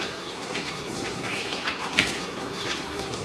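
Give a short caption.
Kitchen tap water running while ceramic dishes are washed up, with frequent light clinks and knocks of the tableware being handled and set down.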